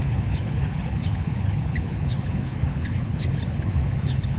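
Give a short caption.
Wind rumbling on the microphone, with scattered short bird chirps over it.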